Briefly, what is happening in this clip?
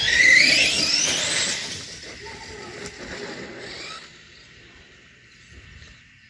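Electric RC basher truck on big tires, its motor whining up in pitch as it accelerates in several bursts.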